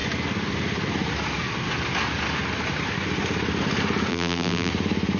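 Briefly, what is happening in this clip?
Road traffic crossing the railway tracks.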